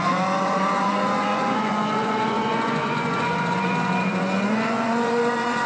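A radio-controlled racing powerboat's combustion engine running at high revs, a continuous whine that rises and falls in pitch as the throttle changes.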